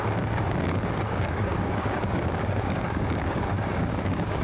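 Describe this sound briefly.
Onboard sound of a turbine-powered unlimited hydroplane running flat out on the water: a loud, steady, dense rush of engine and water noise, with wind buffeting the microphone and scattered short crackles.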